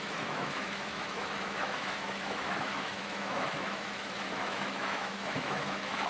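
Long wooden spoon stirring a thick, freshly mixed lye-and-oil soap batter in a plastic bucket: a steady wet swishing, over a constant low hum.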